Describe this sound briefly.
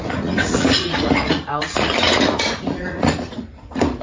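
Wooden toy train track pieces clattering and knocking against each other as a hand rummages through a plastic storage bin full of them.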